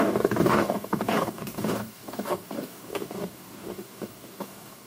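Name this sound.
footsteps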